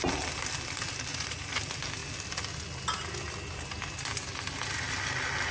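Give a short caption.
Giant prawns sizzling in oil in a frying pan while a spatula stirs and scrapes them, with a couple of sharp knocks.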